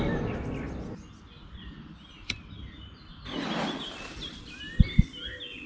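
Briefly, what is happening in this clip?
Small birds chirping and twittering.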